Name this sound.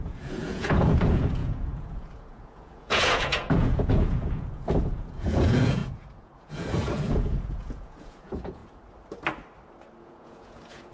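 lumber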